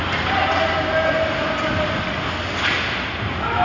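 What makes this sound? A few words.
hockey boards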